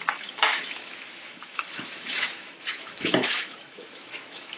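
Aluminium foil and plastic bags crinkling and rustling as they are handled, in short irregular bursts.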